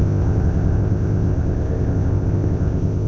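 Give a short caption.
Motor vehicle engine running while under way, heard from aboard.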